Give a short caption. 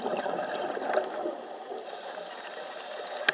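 A scuba diver breathing through a regulator, heard underwater.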